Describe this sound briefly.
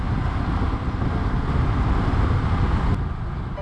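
Suzuki Boulevard cruiser motorcycle on the move at road speed: the engine running under a steady rush of wind and road noise.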